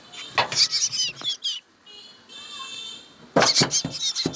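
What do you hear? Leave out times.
Black drongo nestlings begging: clusters of short, shrill, high chirps and squeaks from several chicks.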